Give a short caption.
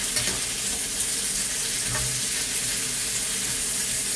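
Cubes of squash frying in a nonstick frying pan, a steady sizzle, stirred with a plastic slotted spatula.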